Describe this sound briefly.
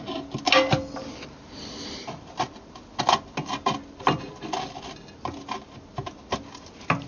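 Hand tools and metal parts of a vintage reel lawnmower clinking and scraping as a spanner is worked in behind a nut: irregular metal-on-metal clicks and knocks.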